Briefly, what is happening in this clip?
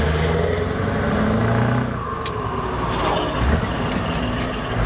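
Scania 164L 580's V8 diesel engine on an open exhaust, heard from inside the cab while driving, pulling under load.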